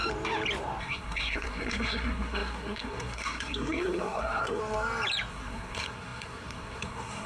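Budgerigar chatter: soft short chirps and clicks with a longer warbled note about three and a half to four and a half seconds in, quieter for the last couple of seconds.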